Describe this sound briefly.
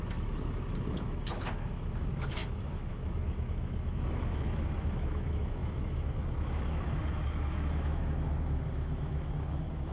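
Heavy diesel truck engine idling steadily, with scattered sharp metallic clinks and clanks of a steel chain being handled, about a dozen over the first two-thirds.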